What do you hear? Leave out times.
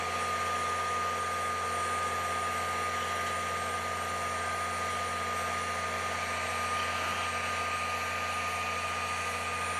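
Diesel engine of a military truck-mounted crane running steadily while the crane holds a load in slings, with a constant high whine over the engine drone.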